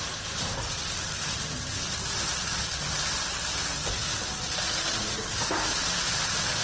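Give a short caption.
Many press photographers' camera shutters clicking rapidly together, a steady crackling haze.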